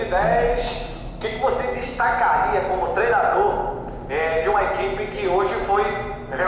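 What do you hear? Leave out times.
A reporter's voice asking a question in Portuguese, speaking steadily with short pauses; it sounds thin, lacking bass, as if heard over a remote line.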